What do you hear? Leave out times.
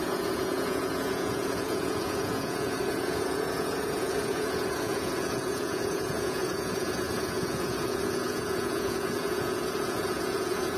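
Skoda Fabia engine idling, with a steady droning tone from the ribbed accessory drive belt and its tensioner pulley: the noise of a worn belt and tensioner bearing.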